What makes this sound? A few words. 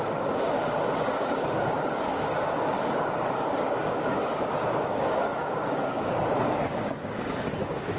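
steam train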